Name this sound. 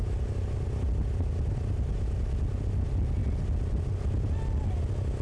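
vehicle engine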